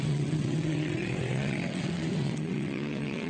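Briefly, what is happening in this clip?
Street traffic: a motor vehicle engine running close by.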